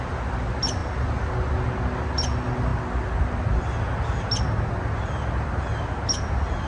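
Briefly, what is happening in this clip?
A small bird chirping.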